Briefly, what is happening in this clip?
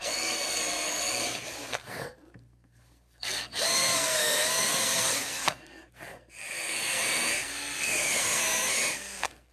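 Cordless drill pre-drilling screw holes through the sled base into a hard maple bridge: four short runs at a steady whining pitch, stopping and starting between holes.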